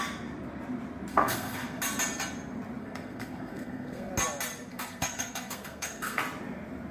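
Metal spatulas clacking and scraping on a teppanyaki flat-top griddle, in irregular clusters of sharp clacks, as the hibachi chef works eggs on the hot plate.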